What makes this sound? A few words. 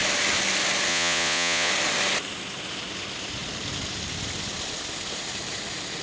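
fountain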